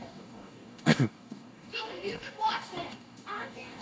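A single short cough about a second in, followed by indistinct voices.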